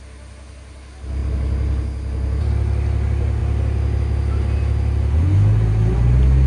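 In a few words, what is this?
bus engine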